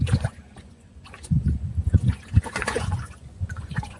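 Water lapping and gurgling against a small boat, with irregular low thumps.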